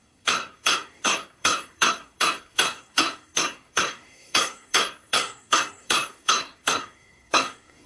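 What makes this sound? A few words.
hammer on anvil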